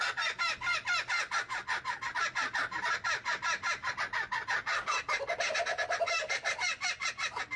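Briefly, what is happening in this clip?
Laughing kookaburra calling: long, loud runs of rapid, repeated chuckling notes.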